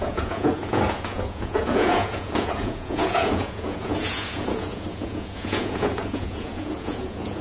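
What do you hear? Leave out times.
Inflated latex balloons being handled, rubbing and squeaking against each other, with irregular rustles and knocks as the nozzles are twisted together.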